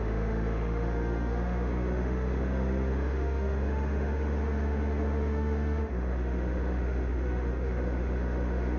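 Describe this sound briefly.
Motorcycle engine running while being ridden.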